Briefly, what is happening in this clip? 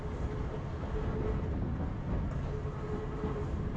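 Electric train running, heard from on board: a steady rumble of wheels on the rails.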